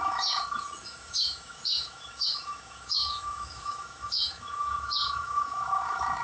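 A small bird chirping: single short, high chirps repeated about eight times, spaced roughly half a second to a second apart, over a steady faint hum.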